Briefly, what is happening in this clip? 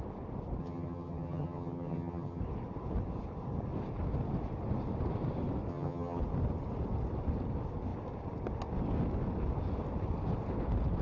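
Wind buffeting the microphone of a handlebar-mounted camera on a moving e-bike, heard as a loud, low rumble.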